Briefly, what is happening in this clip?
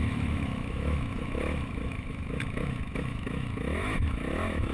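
Dirt bike engine revving up and down as it rides over a rough dirt and gravel trail, with clattering and scraping from the bike over the ground.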